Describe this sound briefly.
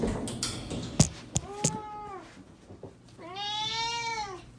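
Domestic cat meowing to demand food.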